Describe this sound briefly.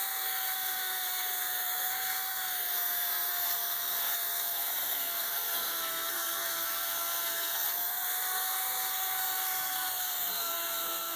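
Electric drill boring into a wooden truss with a long twist bit. The motor whines steadily, its pitch dipping as the bit bites into the wood.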